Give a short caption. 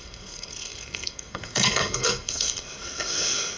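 Scissors cutting a paper strip, with the paper being handled.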